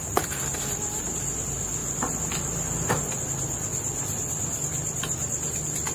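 A steady high-pitched insect chirring runs throughout, with a few sharp, scattered pops from a burning wood fire.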